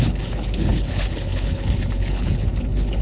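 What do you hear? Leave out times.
Inside a car's cabin: the engine runs steadily and the tyres rumble over rough, patched asphalt.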